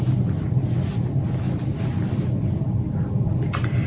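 Block-printed cotton fabric rustling faintly as it is handled and folded, over a steady low room hum, with one brief sharp click near the end.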